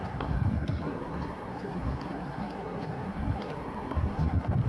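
Small clicks and soft thumps of fruit being picked from the plates and chewed, over a steady low hum. The thumps grow more frequent near the end.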